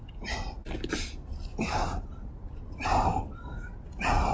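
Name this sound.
breathing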